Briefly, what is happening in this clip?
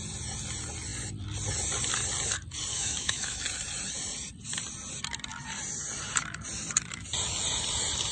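Aerosol spray-paint can hissing as paint is sprayed in bursts, with many brief breaks between them.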